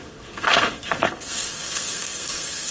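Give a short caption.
A few sharp knocks.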